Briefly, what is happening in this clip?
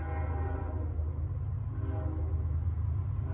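Norfolk Southern freight train with three diesel locomotives approaching and passing, the engine rumble growing louder throughout. The lead locomotive's horn sounds a series of blasts.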